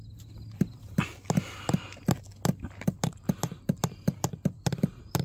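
A hand-held rock hammering a tent peg into stony ground: a run of sharp knocks, getting faster to about four a second.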